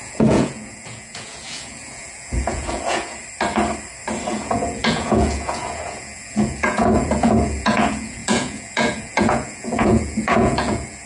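Kitchen clatter: a run of irregular knocks and bumps, with one sharp knock about half a second in and a denser stretch through the middle.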